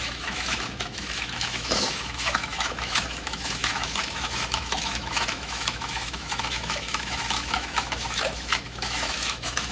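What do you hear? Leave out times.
A whisk stirring a thin, watery mix of sausage seasoning, cure and water in a glass bowl. The liquid stirs steadily, with many small ticks of the whisk against the glass.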